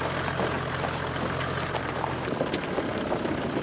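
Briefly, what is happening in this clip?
Toyota Land Cruiser HDJ100 rolling slowly down a gravel track, with stones crackling under the tyres.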